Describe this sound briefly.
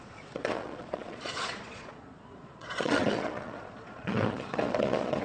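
Hand plastering tools scraping and rubbing over the cement plaster of a cornice molding, in irregular strokes, a few of them sharper and louder than the rest.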